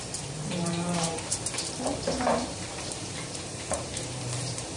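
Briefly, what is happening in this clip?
Hot oil sizzling in a wok on a gas stove, with sharp knocks and clatter of utensils against the pan.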